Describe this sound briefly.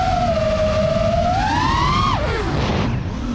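Five-inch FPV quadcopter's brushless motors and props whining, the pitch rising and falling with the throttle.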